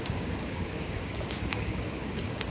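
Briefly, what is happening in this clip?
Campfire of kindling and green conifer boughs crackling, with sharp single pops scattered through the first two-thirds and fewer later, over a steady background hiss.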